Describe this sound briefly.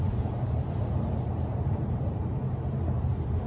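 A Kone traction elevator car travelling up at speed, heard from inside the car: a steady low rumble of the ride.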